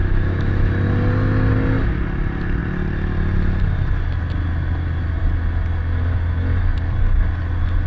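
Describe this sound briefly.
Motorcycle engine running under way on a dirt trail.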